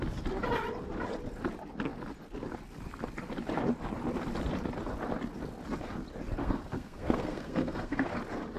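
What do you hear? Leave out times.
Downhill mountain bike riding down a rocky dirt trail: tyres crunching over loose stones and the bike rattling in a steady clatter of small knocks, with wind and jacket fabric rubbing on a chest-mounted microphone.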